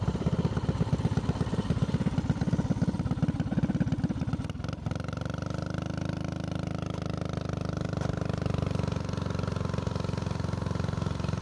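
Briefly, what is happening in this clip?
Motorcycle engine running under way, a steady pulsing drone.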